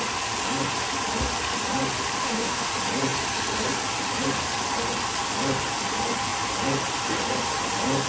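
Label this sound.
washing machine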